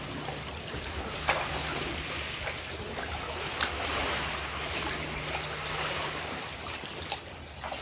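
Water trickling and sloshing around a canoe as it is paddled through calm water, with a few short sharp clicks. A thin steady high insect whine is also present.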